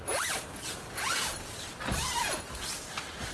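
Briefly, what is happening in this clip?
Tent being pitched: a few sharp clicks and knocks of tent poles and pegs on a wooden deck.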